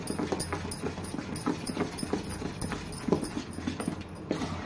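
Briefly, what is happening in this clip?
A spoon beating thick urad dal batter by hand in a steel vessel, with quick rhythmic wet slaps and clicks of the spoon against the metal.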